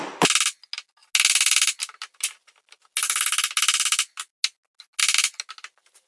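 Oak half-blind dovetail joints being tapped and pushed together for a dry fit: two single knocks, then several short runs of quick, light ticks.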